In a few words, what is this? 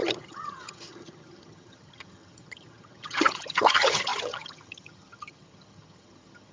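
fish splash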